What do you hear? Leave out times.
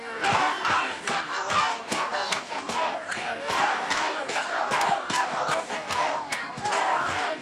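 Large crowd of protesters chanting slogans in unison, loud and sustained, with hand clapping running through it.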